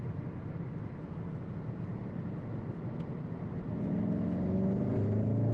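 VW Golf R's 2.0-litre turbocharged four-cylinder engine heard from inside the cabin, pulling in third gear under boost from low revs. A steady low drone gives way, about three and a half seconds in, to an engine note that rises steadily in pitch and loudness as the revs climb past 3000.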